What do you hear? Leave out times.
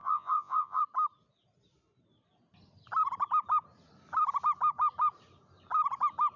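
Zebra dove (perkutut) cooing.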